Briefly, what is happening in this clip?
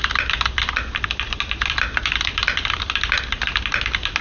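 Continuous fast typing on a Keychron Q4 60% aluminium mechanical keyboard with tactile Gateron G Pro Brown switches and Keychron OSA double-shot PBT keycaps, unmodded: a dense run of keystroke clacks, broken by a few short pauses.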